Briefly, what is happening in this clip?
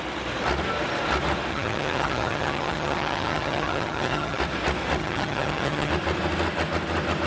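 Diesel pulling tractor in a Case IH MX240 body idling loudly at the line while hooked to the sled.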